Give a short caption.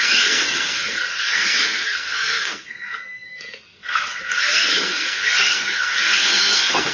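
Mini-Z radio-controlled car's small electric motor and gears whining.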